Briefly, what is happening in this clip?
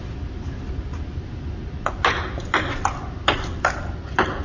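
Table tennis rally.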